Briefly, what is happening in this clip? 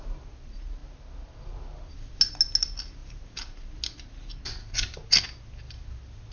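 Small metal-on-metal clicks and clinks from a steel hex nut, bolt and twist drill bit being handled and fitted together.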